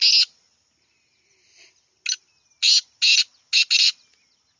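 Black francolin calling: short, harsh, grating notes, two at the start and a run of five more from about two seconds in.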